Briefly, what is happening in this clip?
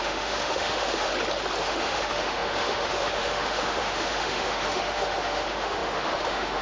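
Steady rushing of a fast-flowing torrent stream: even, broad water noise with no distinct notes standing out.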